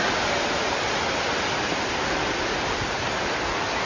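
Tsunami floodwater rushing over the ground, a steady, even rush without a break.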